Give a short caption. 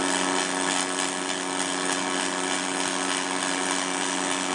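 Pulse-on-pulse MIG arc welding aluminum with 4043 wire: a steady buzzing hiss with a pitched hum.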